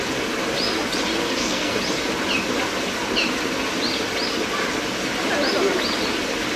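Small birds calling with repeated short, high chirps that drop in pitch, over steady background noise.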